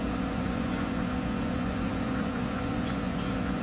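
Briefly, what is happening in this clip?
Steady room tone: a constant low hum with a few fixed tones over even hiss.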